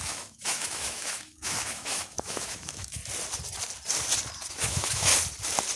walking through autumn leaves
Walking through the crunchy autumn leaves
autumn, crunch, crunchy, foot, footstep, leaf, leaves, trees, walk, walking